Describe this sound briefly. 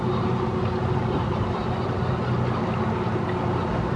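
Small fishing boat's engine running steadily under way, a constant hum, with wind and water noise along the hull.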